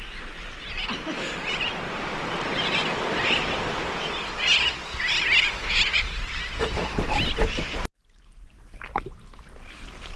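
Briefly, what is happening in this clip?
Outdoor ambience with a steady rushing background and scattered short bird calls.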